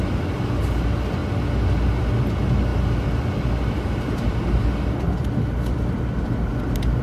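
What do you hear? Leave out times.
Steady low rumble of a 500 series Shinkansen heard from inside the carriage, running at reduced speed.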